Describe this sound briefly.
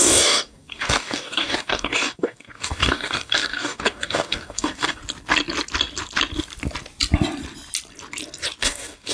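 Close-miked chewing of a mouthful of kimchi stew with kimchi and ramen noodles: many short, wet mouth clicks and squelches.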